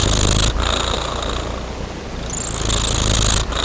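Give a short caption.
Tabby-and-white domestic cat purring steadily while lying relaxed.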